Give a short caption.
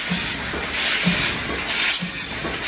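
GD33/12X automatic indexing cap-assembly machine running its work cycle.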